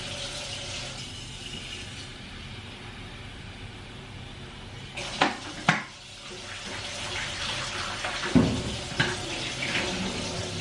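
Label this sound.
water tap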